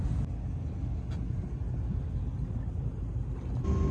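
Low, noisy rumble of boat engines. About three and a half seconds in it changes suddenly to a boat engine running underway: a deep drone with a steady whine over it.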